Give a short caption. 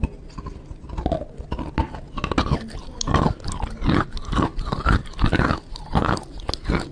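Close-miked biting and chewing of wet chalk: a dense, irregular run of sharp crunches with pasty chewing between them.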